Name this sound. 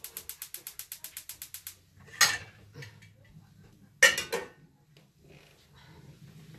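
gas stove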